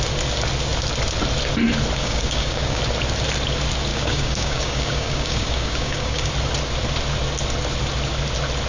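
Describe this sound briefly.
Spring rolls deep-frying in very hot oil, a steady crackling sizzle.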